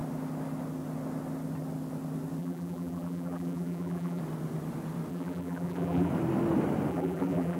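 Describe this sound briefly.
Off-road jeep's engine running steadily as it drives.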